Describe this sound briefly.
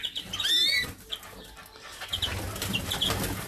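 Small aviary finches giving short high chirps.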